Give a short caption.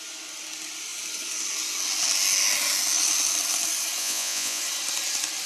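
Steady hiss with a faint hum.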